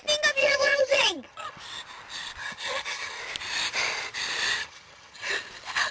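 A boy's loud, drawn-out yell with no words, held on one pitch for about a second and a half and then sliding down. Quieter voices follow.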